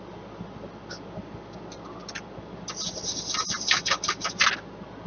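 Toothbrush bristles flicked with a thumb to spatter watercolor paint: a quick run of scratchy flicks lasting nearly two seconds, starting about two and a half seconds in, after a few faint ticks.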